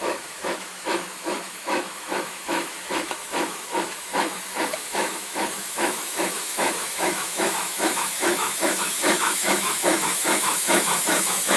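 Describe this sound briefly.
LMS Jubilee class three-cylinder steam locomotive No. 45596 hauling a train.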